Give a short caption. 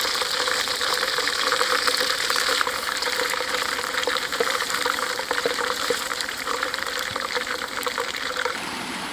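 Whole fish deep-frying in oil in a wok over a wood fire.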